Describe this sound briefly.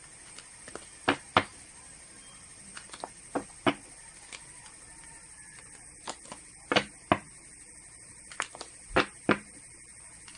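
A deck of tarot cards being shuffled by hand.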